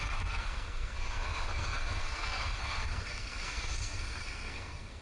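Skis sliding and scraping over firm groomed snow, a rushing hiss that swells and fades with the turns, over a low rumble of wind buffeting the microphone.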